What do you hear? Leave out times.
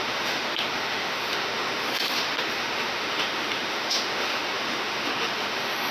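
Eating an unripe banana, peel and all: scattered small clicks and snaps of peeling, biting and chewing over a steady hiss.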